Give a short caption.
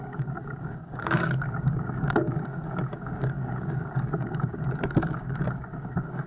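Fat bike being ridden, heard through a camera riding along: a steady rush of wind and rolling noise, broken by frequent knocks and rattles from the bike over rough ground.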